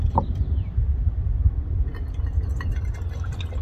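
Water poured from a metal bottle into a stainless-steel Stanley press pot, splashing and trickling as the pour gets going about two seconds in.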